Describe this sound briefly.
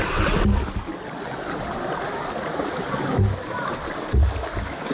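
Fast-flowing shallow stream rushing over rocks and splashing around the wheels of a wading RC crawler truck, with occasional low thumps.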